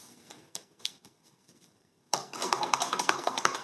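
A few faint brush dabs on paper, then about two seconds in a loud, dense crackling rustle of paper being handled as a hand presses and shifts the sheet.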